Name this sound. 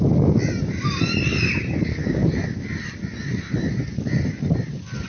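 bird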